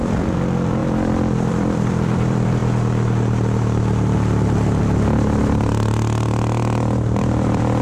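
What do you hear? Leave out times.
KTM Duke 390's single-cylinder engine running loud through a Remus S-Flow slip-on exhaust with its silencer insert removed, while the bike is ridden along the road. The engine note rises and falls as the rider accelerates and eases off.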